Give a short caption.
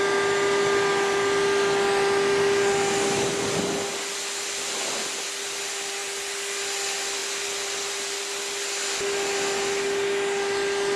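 Wood router running with a steady whine as its carbide bit carves a wooden hammer handle on a lathe-mounted copier. A dust extractor runs alongside.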